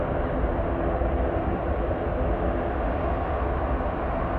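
Airbus A330-323's twin Pratt & Whitney PW4000-series turbofans running at takeoff power: a steady, even jet noise with no rise or fall.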